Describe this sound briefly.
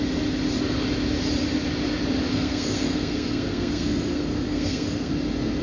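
Passenger train running, heard from inside the carriage: a steady rumble of wheels on track under a constant hum.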